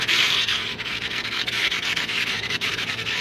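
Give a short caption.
Compressed-air hopper spray gun hissing as it sprays a thick cement-and-Plexibond texture coat.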